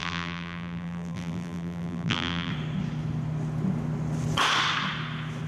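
A baseball bat striking pitched balls three times, a sharp crack each time that rings on briefly in a large hall.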